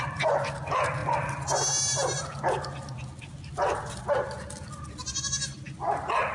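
A goat kid bleating and a small dog yapping in quick runs of short calls, with brief lulls about two and a half and five and a half seconds in.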